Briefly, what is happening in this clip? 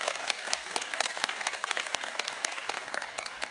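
Concert audience applauding, a dense patter of many hands clapping.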